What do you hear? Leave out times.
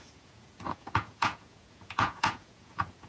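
Small screwdriver driving screws back into a laptop's plastic bottom cover.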